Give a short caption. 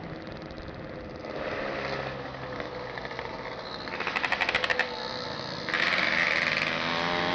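Motorcycle engine heard from on board while riding, its pitch climbing and dropping again and again as the rider accelerates, shifts and eases off.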